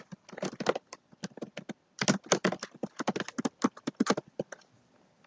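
Fast typing on a computer keyboard: a quick, uneven run of key clicks that stops a little before five seconds in.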